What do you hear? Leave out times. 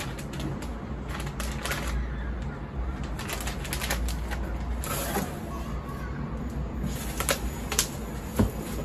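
Plastic packaging and bubble wrap crinkling and rustling as parcels are unwrapped by hand, with many small clicks and taps.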